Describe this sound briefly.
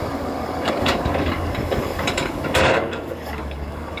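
Caterpillar 320BL excavator's diesel engine running steadily with a low drone.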